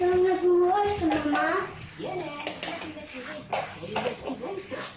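A young child's voice talking, high-pitched, with a few light knocks in between.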